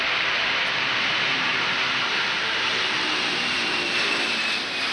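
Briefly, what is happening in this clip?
Boeing 747-100's four Pratt & Whitney JT9D turbofans.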